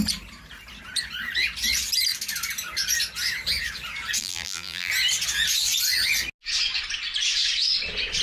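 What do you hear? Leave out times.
Small cage birds chirping, many high calls overlapping.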